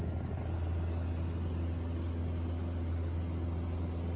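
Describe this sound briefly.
Piper Cherokee 140's four-cylinder engine and propeller at takeoff power, heard inside the cabin as a loud, steady drone through the takeoff roll and climb-out.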